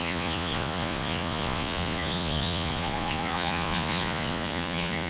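Birds chirping over steady outdoor background noise, with a brief rapid high trill near the end.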